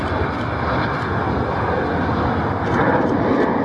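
Airbus A330 twin-jet airliner's engines at takeoff thrust as it lifts off and climbs away: a loud, steady jet roar that swells a little about three seconds in.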